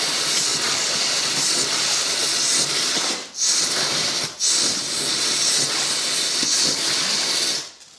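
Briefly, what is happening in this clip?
Short pieces of visco fuse, lit one after another by Talon firework igniters, burning with a continuous hissing spray of sparks.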